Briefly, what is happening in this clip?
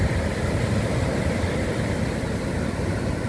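Ocean surf breaking and washing up a sandy beach.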